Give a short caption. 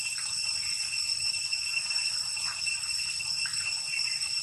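Steady, high-pitched insect chorus: a constant ringing whine with no break, over a faint low rumble.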